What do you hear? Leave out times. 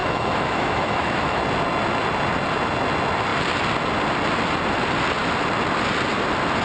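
Red Eagle FPV flying wing in flight, heard from on board: a steady rush of propeller and wind noise with a faint, even motor whine.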